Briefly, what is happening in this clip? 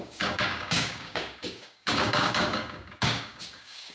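Mini basketball banging against a hoop hung over a wooden door: a string of thuds and knocks as the ball hits the backboard and door, rattling the door-mounted hoop, and bounces on the floor.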